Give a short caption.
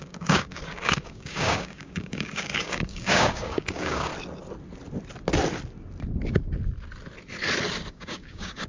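Irregular gritty crunches and scrapes of boots and gloved hands on asphalt roof shingles, with sharp clicks among them and a few longer scrapes.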